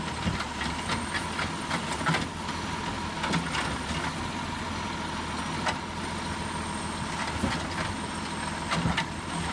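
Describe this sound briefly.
Diesel engine of a Peterbilt 320 garbage truck with a Heil Durapack 7000 automated side-loader, running as the truck pulls up and stops, with scattered sharp hisses and clunks typical of air brakes.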